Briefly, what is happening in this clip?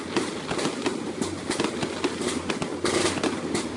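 Fireworks display going off: a dense, unbroken crackle of many sharp pops and bangs from spark fountains and aerial effects.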